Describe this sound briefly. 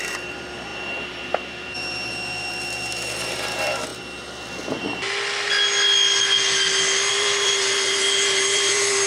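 Table saw running steadily while thin veneer strips are ripped.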